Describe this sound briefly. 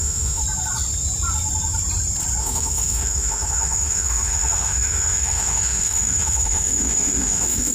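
Steady high-pitched insect drone.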